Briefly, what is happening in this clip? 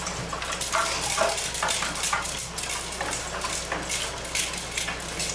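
Irregular clatter and rustling of small objects being handled.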